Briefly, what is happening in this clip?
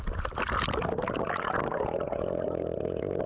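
Water splashing and gurgling around a waterproof camera as a swimmer moves at the river surface, with scattered knocks.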